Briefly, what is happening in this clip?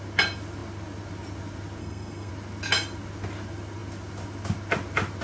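Pork steaks and onion rings simmering in sauce in a frying pan, with scattered sharp pops and crackles of spattering over a steady low hum.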